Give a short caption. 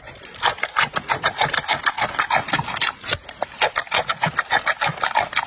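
Giant panda chewing raw carrot.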